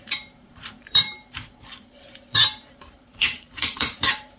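A metal spoon clinking against a ceramic bowl as a chopped tomato, onion and garlic mixture is stirred with soy sauce: about six separate clinks, several in quick succession near the end.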